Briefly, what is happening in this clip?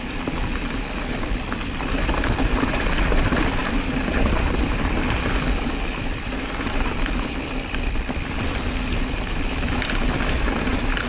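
Specialized Status 140 mountain bike ridden along a dirt trail: a continuous noisy rush with a heavy low rumble and many small clicks and rattles.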